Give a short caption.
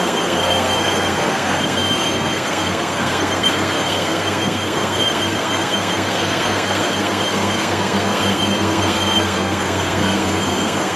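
Airbus A380's jet engines whining at the gate during engine start, a steady high-pitched tone over a broad rush.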